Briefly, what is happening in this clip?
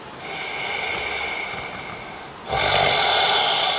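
A man snoring in his sleep.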